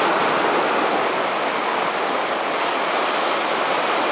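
Rough sea surf washing in over shoreline boulders: a steady, even rush of breaking waves.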